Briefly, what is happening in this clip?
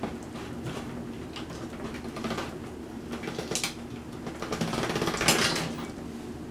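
Hand-cranked pasta machine being turned to roll a stiff sheet of polymer clay through its rollers: metallic clicking and clattering.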